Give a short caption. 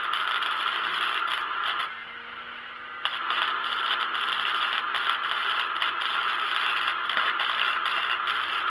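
Electric arc welder laying a bead on steel angle, a steady crackling sizzle in five stretches broken by short pauses as the arc is struck and broken; a faint low hum from the welder fills the gaps.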